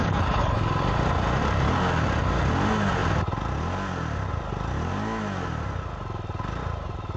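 Jawa 350 OHC Special's single-cylinder four-stroke engine idling, with the throttle blipped several times so the revs rise and fall.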